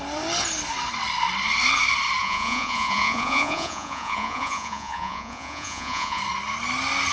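Rear tyres of a turbocharged 2JZ straight-six Lexus IS300 squealing steadily through donuts, the engine revving up and down about once a second. The squeal and revving stop shortly before the end.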